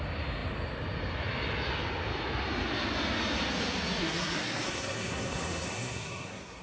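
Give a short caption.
Four-engined jet airliner on landing approach passing low overhead. Its engine noise swells steadily with a high whine, is loudest as it passes overhead.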